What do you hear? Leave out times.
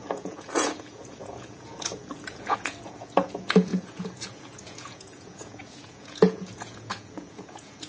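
Close-miked eating sounds: wet chewing and lip smacks of a mouthful of curry-soaked rice, with fingers squishing and mixing rice on the plate between bites. Short clicks and smacks come irregularly.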